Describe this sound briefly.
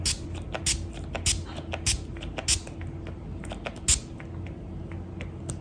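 Close-mic ASMR haircut tool sounds.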